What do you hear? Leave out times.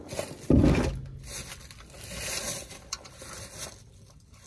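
Hammer blows and tool clatter on a seized truck brake drum.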